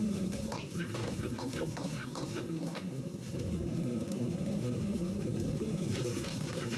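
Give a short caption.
Fried rice sizzling in a wok over a steady low-humming wok burner, with a metal ladle repeatedly scraping and knocking against the wok.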